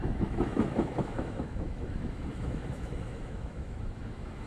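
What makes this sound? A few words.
train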